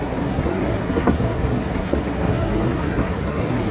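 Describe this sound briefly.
Wind buffeting the microphone as a steady low rumble, with a few faint brief knocks.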